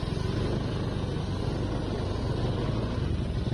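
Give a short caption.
Small motorcycle engine running steadily while riding along a rough dirt track, with a dense, continuous road noise over a low hum.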